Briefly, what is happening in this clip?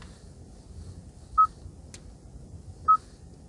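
Kia Sportage infotainment touchscreen giving a short single-pitch confirmation beep at each touch.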